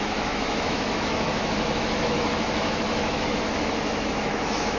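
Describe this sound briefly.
Belt-driven reciprocating air compressors running steadily with a low hum.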